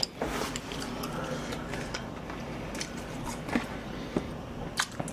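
Eating sounds: chopsticks picking food from a cardboard takeout chicken box, heard as scattered light clicks and taps.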